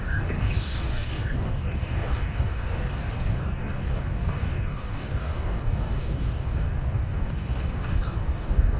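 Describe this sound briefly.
Outdoor walking ambience on a wet paved path: footsteps under a steady low rumble.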